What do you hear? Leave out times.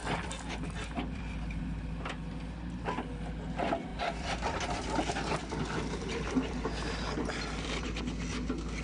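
Caterpillar 434E backhoe loader's diesel engine running under load while the backhoe arm digs through rubble and stones.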